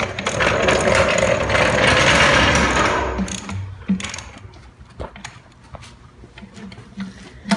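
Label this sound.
ratchet wrench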